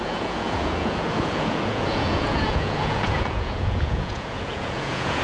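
Strong wind buffeting the microphone in irregular low rumbles, over a steady rush of rough surf.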